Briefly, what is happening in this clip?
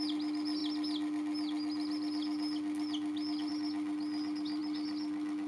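Baby chicks peeping continuously.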